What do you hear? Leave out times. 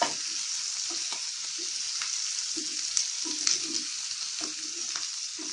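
Chopped onions sizzling in hot oil in a frying pan.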